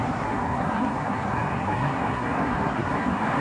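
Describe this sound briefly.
Steady outdoor background rumble of distant road traffic.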